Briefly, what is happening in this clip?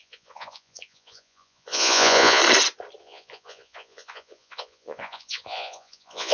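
Close-miked wet chewing and crunching of ramyun noodles and kimchi: a rapid, irregular run of mouth clicks.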